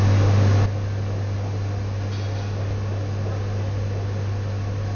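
Handheld kitchen blowtorch hissing as its flame browns marshmallows, over a steady low hum. The hiss drops abruptly about a second in.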